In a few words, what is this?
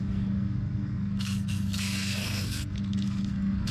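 aerosol can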